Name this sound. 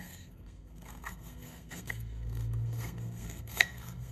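knife chopping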